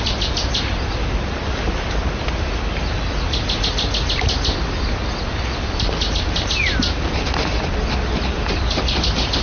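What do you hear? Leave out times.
Wild birds calling by a river.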